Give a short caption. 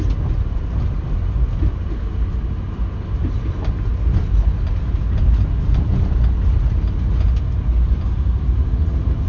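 Steady low rumble of a Fiat-based Knaus camper van driving slowly, heard from inside the cab: engine and tyre noise on a narrow, rough forest road.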